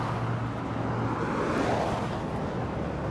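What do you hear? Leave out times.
Road traffic going by: cars passing one after another, each swelling and fading.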